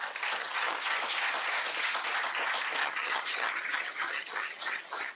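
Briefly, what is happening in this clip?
Audience applauding.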